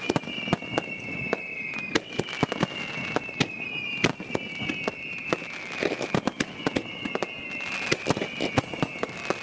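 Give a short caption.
A fireworks barrage of aerial shells and water-surface shells, with bangs going off in rapid, dense succession.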